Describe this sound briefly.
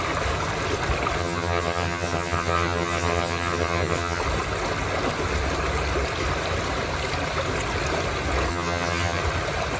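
Shallow stream running over rocks: a steady, even rush of water.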